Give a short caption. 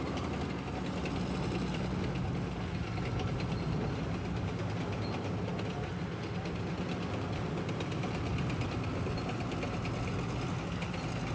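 Type 74 tanks driving past one after another, their diesel engines running and their steel tracks clattering on the road surface.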